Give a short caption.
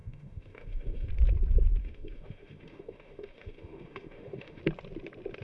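Underwater sound through a snorkeler's camera housing: muffled low rumbling and sloshing of moving water, with louder surges now and then and a few faint knocks.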